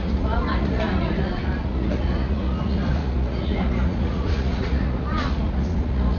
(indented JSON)
{
  "title": "Sec., Xinhai Rd., Da'an Dist. - Walking on the road",
  "date": "2015-06-28 17:32:00",
  "description": "Walking across the road, Then go into the convenience store",
  "latitude": "25.02",
  "longitude": "121.54",
  "altitude": "30",
  "timezone": "Asia/Taipei"
}